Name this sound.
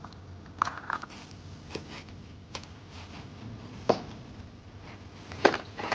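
crayfish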